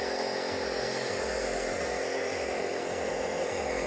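Elvasense NEB39 air-compressor nebulizer running with a steady hum, its airflow turned down slightly from maximum.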